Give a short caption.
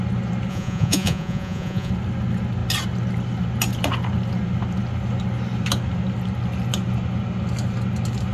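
A steady low mechanical hum, with scattered light clicks and knocks of pots and utensils.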